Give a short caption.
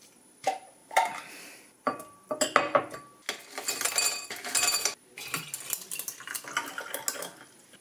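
Ice and a metal spoon clinking in a drinking glass.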